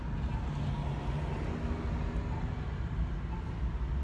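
Steady low rumble of a car heard from inside its cabin, with no speech. A single short click near the end.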